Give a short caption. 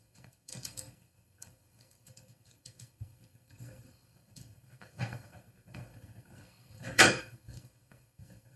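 Irregular small clicks, taps and rattles of a stepper motor and its M3 bolts being handled and fitted to the motor mount.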